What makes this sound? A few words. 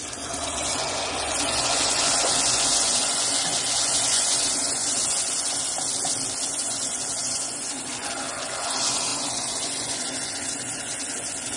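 deep frying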